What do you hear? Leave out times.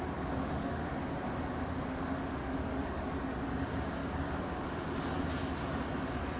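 Mitsubishi pallet-type inclined moving walkway (autoslope) running at its slow steady speed: an unbroken mechanical hum with a constant low drone from its drive and pallets.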